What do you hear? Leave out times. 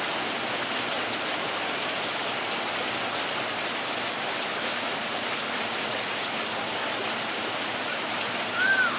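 Steady rain falling on a wet street, an even hiss throughout.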